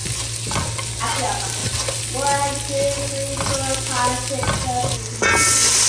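Kitchen work noise with a few light knocks, then a tap is turned on about five seconds in and water runs steadily into the sink, much louder than what came before.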